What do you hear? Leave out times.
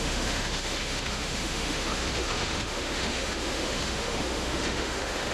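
Heavy diesel engine of earthmoving equipment running continuously.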